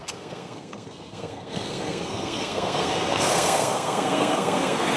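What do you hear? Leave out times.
Oxy-acetylene cutting torch being fired up.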